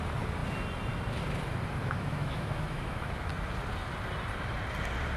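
Steady rumble of heavy city road traffic: cars, jeepneys and motorcycles running in a slow, crowded stream.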